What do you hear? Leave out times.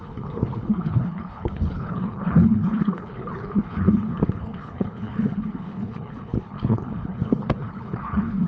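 Water moving around a camera held underwater.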